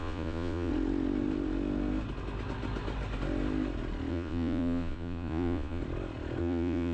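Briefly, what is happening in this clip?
KTM enduro motorcycle engine revving up and down over and over as it is ridden hard off-road.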